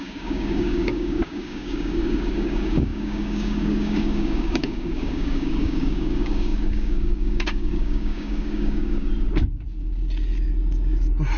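Volkswagen Polo TDI diesel engine idling steadily with the AC compressor clutch engaged and the radiator fan running. A car door shuts about nine and a half seconds in, and after that the engine is heard muffled from inside the cabin.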